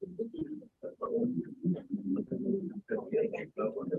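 Indistinct, choppy chatter of several people talking in a hall, picked up faintly by a video-call microphone.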